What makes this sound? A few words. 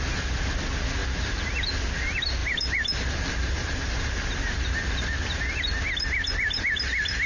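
bird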